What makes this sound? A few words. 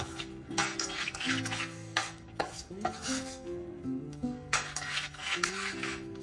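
spoon stirring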